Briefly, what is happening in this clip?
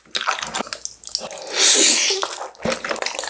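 Close-miked mukbang eating sounds: biting into sauced fried chicken and wet chewing.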